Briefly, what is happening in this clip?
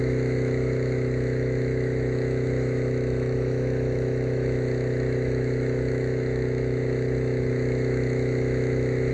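An engine running steadily at a constant speed: a loud, even drone that holds the same pitch throughout.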